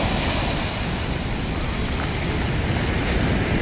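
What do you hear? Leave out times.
Sea surf breaking on a sandy beach.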